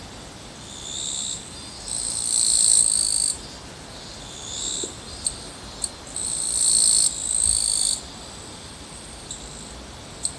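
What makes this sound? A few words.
insects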